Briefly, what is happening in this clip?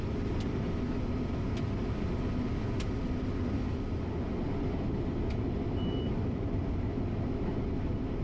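Combine harvester running steadily while harvesting soybeans: a constant loud machinery drone with a faint steady whine.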